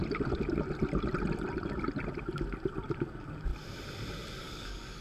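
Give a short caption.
Scuba diver breathing through a regulator underwater, heard through a camera housing.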